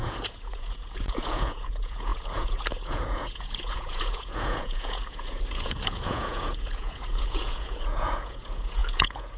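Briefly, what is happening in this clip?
Seawater splashing and sloshing close to the camera as a surfer hand-paddles his board through chop.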